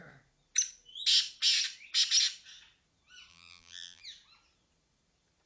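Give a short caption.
Francolin (teetar) calling: three loud harsh notes.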